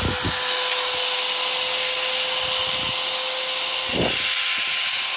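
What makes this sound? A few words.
angle grinder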